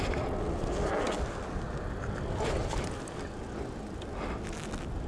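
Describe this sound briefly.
Super 73 R-Series electric bike rolling over concrete.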